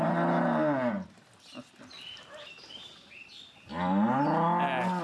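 A cow mooing twice, two long calls that each rise and then fall in pitch; the first ends just over half a second in, and the second begins about three and a half seconds in and lasts about two seconds.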